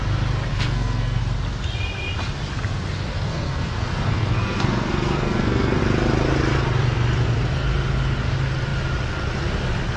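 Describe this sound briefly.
Bánh tiêu dough frying in a basin of hot oil, sizzling over a steady low rumble of street traffic and passing motorbikes, with a few sharp clicks of metal tongs against the pot.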